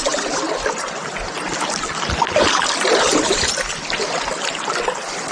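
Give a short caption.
River current running and lapping close by, rising and falling unevenly in loudness.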